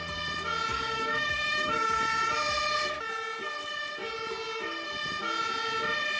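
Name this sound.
siren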